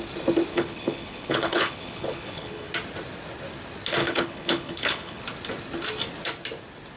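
Small sharp clicks and metallic taps as a screwdriver backs out the screw locking a DVD optical drive in a slimline desktop PC's metal case, the clicks coming in quick clusters in the second half.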